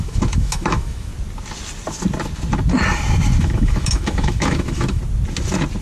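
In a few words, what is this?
socket wrench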